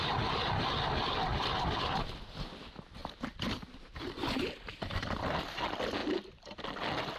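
Ice auger grinding through the ice, a dense, steady rasp that stops about one and a half seconds in. It is followed by irregular crunching and sloshing of slush and water in the freshly drilled hole.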